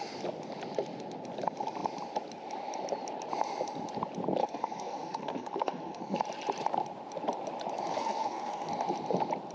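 Water lapping and gurgling against a boat's hull, with many small irregular ticks and clicks.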